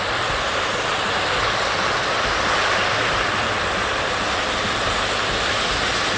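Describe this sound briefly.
Boiling water pouring in a steady stream from an electric kettle onto rice and toasted vermicelli in a hot pot, a continuous rushing hiss as it steams.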